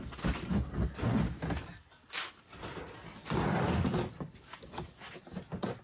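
Stored items and cardboard boxes being handled and set down: a run of knocks and thumps, with a louder scraping rustle about three and a half seconds in.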